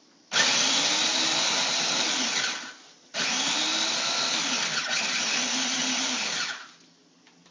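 Small electric food processor grinding broken honey graham crackers into crumbs, run in two pulses of a few seconds each. Each pulse starts sharply and winds down at the end.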